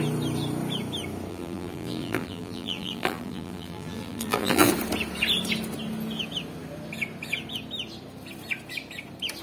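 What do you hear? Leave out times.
Young Rhode Island Red chickens and chicks peeping rapidly, many short high falling peeps one after another.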